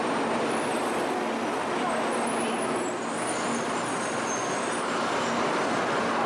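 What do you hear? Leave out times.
Kyushu Shinkansen train pulling into the station.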